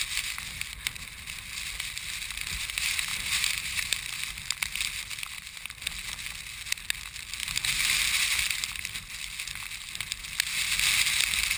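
Storm-force wind buffeting an action camera's microphone, with a steady hiss of blowing sand. Gusts swell about two-thirds of the way through and again near the end.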